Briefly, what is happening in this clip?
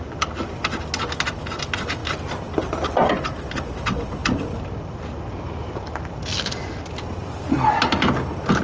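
Scattered metallic clicks and clinks of nuts and hand tools as the master cylinder is fastened onto the brake booster's studs.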